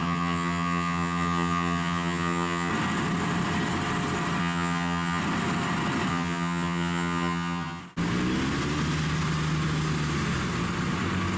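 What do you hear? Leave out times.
Kubota rice combine harvester running steadily as it cuts rice.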